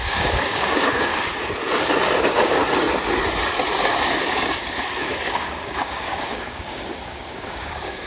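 Snowboard sliding down an icy, snow-covered road: a steady scraping hiss that swells over the first few seconds and eases off in the second half.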